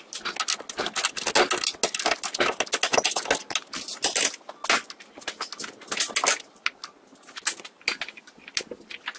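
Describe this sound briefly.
Hand tools and metal parts clicking and knocking while the fittings of the power steering lines on a steering rack are undone.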